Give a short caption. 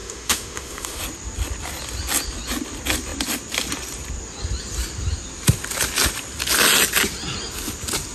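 Dry bamboo leaves and stalks crackling and snapping in scattered, irregular sharp cracks.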